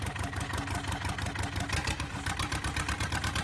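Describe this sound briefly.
Hinomoto S107 two-cylinder diesel engine running on a test stand with an even, rapid firing beat.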